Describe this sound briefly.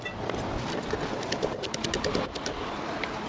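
Wooden pestle pounding in a mortar and a metal spoon clinking against its sides.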